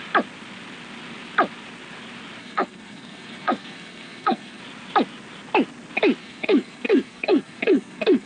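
Watercock call: a series of short notes, each falling quickly in pitch, spaced more than a second apart at first and speeding up over the second half to two or three a second, over a faint steady hiss.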